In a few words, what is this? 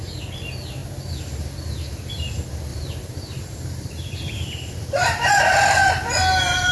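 rooster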